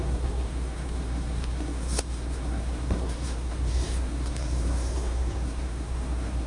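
Hands smoothing painter's tape down over tulle netting on a cutting mat: soft rustling and light ticks, with one sharp click about one and a half seconds in, over a steady low hum.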